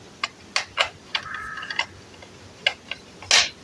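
Small plastic clicks and taps from a battery-powered toy train's parts being handled: about eight irregular clicks, the loudest near the end.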